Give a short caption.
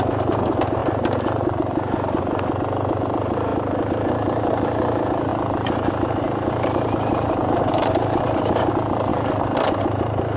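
Dirt bike engine running at low, steady revs with a rapid even pulse and a few sharp knocks.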